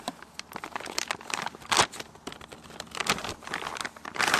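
Clear plastic wrap crinkling and crackling as a plastic-wrapped metal bracket is pulled out of a cardboard box. The crackles are irregular, with a loud one about two seconds in and a dense run near the end.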